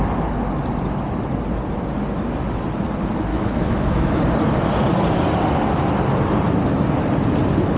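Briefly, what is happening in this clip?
Road traffic: a continuous rush of passing vehicles that rises and falls as they go by.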